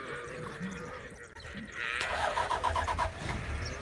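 A vehicle engine idling steadily with a low rumble. From about two seconds in, a quick run of short high-pitched calls comes over it, about five a second, lasting about a second.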